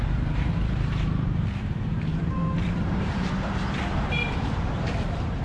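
Motor vehicle engines running steadily close by in street noise, with a short high beep a little past halfway through.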